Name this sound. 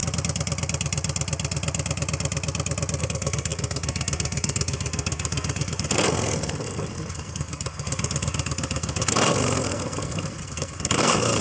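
motorcycle exhaust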